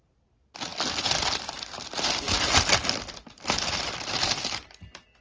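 Thin plastic delivery bag crinkling and rustling as it is handled, in two long stretches with a brief pause between them, then a few faint ticks near the end.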